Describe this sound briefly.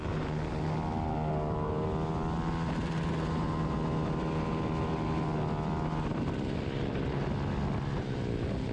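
Several 90cc pit bike engines racing together, each rising and falling in pitch as it revs out and shifts, over a steady low engine drone.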